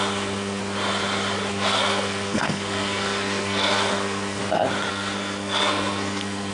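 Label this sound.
breathing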